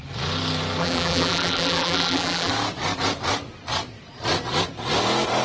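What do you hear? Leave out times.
Monster truck engine revving hard, rising and falling in pitch over and over.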